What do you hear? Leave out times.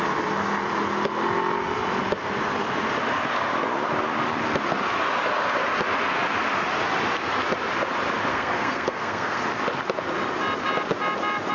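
Dense, continuous crackling and banging of New Year fireworks and firecrackers, with vehicle horns tooting through it.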